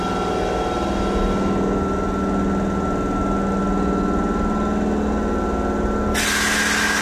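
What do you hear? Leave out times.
Keihan electric train at the platform: steady machinery hum and rumble.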